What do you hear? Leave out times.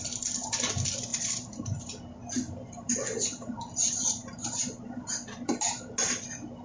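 A spoon and fork stirring and scraping fried tofu and pork cubes in a non-stick frying pan, in short irregular scratchy strokes.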